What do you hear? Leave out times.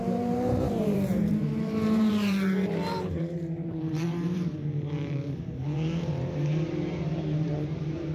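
Several 2.1-litre oval-track race car engines running hard as the cars race round the dirt oval, their pitch rising and falling as drivers accelerate and lift.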